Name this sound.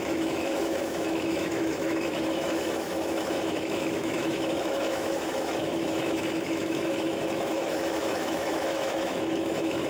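drill press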